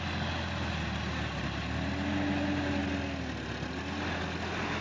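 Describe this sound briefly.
Sonalika DI-50 RX tractor's diesel engine running steadily under load as it pulls a rotary tiller through a flooded paddy field, growing louder as it comes closer.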